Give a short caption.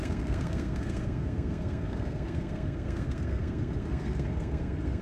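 The Boeing 787-8's General Electric turbofans spool up to takeoff thrust, heard from inside the cabin.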